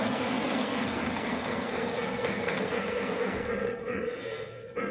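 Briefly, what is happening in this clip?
Model train set running on its track, a steady mechanical whir with a low hum.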